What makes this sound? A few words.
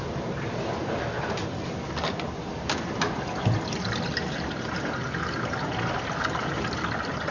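pouring water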